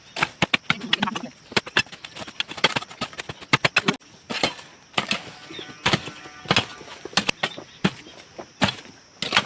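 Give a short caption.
A kodalo (Nepali hoe) chopping into the ground again and again to dig out plant stumps.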